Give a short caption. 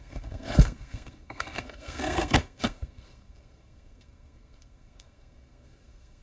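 A cardboard shipping box being opened by hand: packing tape torn off and the cardboard flaps scraped and handled.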